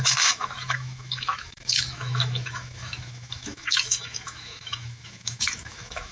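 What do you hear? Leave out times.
Close-up eating sounds of boiled artichoke leaves being pulled through the teeth and chewed: many wet mouth clicks, lip smacks and chewing noises.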